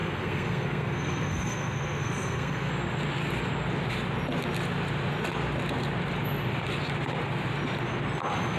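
Steady background noise with a low hum. Over it come four light clicks and taps in the second half, the last the loudest, as a phone's replacement LCD and touchscreen assembly is handled and set down on a bench.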